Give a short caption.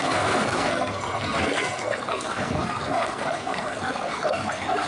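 Steady rushing of a small waterfall and stream.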